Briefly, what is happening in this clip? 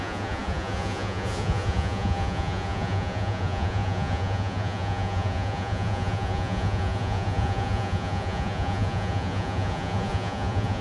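IFE Metis-HS traction passenger lift heard from inside the car while travelling down at its rated 210 m/min: a steady rumble with a low hum and a thin, steady whine.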